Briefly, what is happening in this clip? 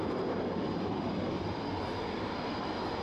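Jet aircraft engines running with a steady rushing roar and a thin, steady high whine, swelling slightly now and then.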